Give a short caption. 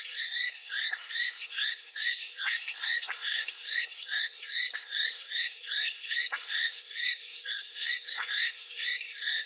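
A dense night chorus of frogs: many short calls repeated rapidly and overlapping at several pitches, with now and then a louder single note, over a steady high drone.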